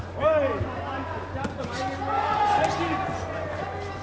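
Kickboxing bout in a ring: voices shouting from the crowd and corners, with a few sharp thuds from the ring as the fighters exchange.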